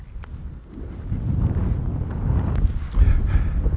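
Wind buffeting the microphone: a low, gusting rumble that builds about a second in and stays strong.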